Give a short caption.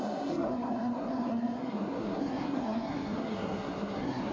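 Ride noise inside one of Bucharest's oldest metro cars running through a tunnel: a steady rumble of wheels on rail and running gear.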